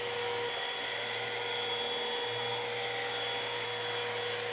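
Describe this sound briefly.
Midea VSS01A14P-R cordless stick vacuum running steadily as its motorised brush head is pushed over carpet to pick up de-icing granules. It is a hiss with a steady whine on top, and a low hum that cuts in and out several times.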